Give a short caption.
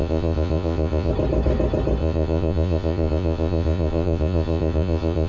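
KTMB Class 26 diesel locomotive's engine running with a steady low rumble.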